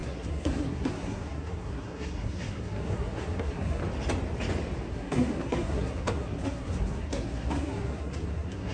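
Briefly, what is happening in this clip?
Freight train of autorack cars rolling past, a steady rumble with the clatter and clicks of steel wheels over the rail joints.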